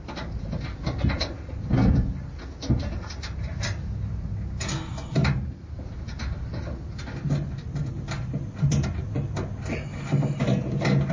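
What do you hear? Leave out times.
A steel receiver hitch and its bolts being handled against a pickup's frame: scattered sharp metal clicks, knocks and scrapes as the hitch is held up and bolts are started by hand.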